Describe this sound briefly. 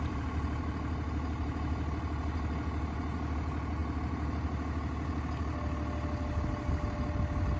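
Fire engine's diesel engine idling steadily as the truck creeps slowly forward, with a few brief thumps now and then.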